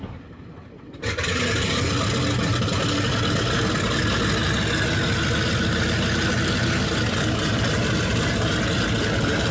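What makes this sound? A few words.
radial engine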